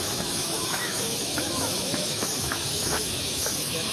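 A steady high-pitched hiss, with short faint chirps scattered over it.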